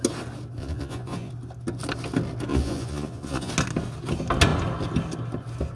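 Wire terminals being handled and pushed onto the terminals of a replacement electric-heat sequencer: irregular small clicks, taps and rustles of wire, over a steady low hum.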